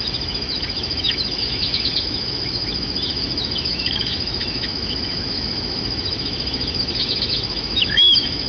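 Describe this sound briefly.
A steady high-pitched insect trill runs throughout, with small birds chirping on and off in the bush.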